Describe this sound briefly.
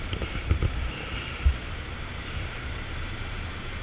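Slow stop-and-go highway traffic.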